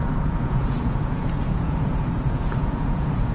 cologne, stadtgarten, weg an spielplatz
stereofeldaufnahmen im september 07 - abends
project: klang raum garten/ sound in public spaces - in & outdoor nearfield recordings